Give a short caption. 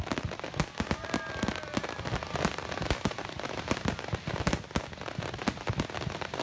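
Fireworks display.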